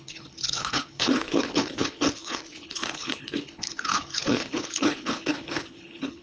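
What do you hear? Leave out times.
A person biting into and chewing chunks of fluffy, snow-like frozen ice, giving repeated bursts of rapid crisp crunches. The audio is sped up to double speed.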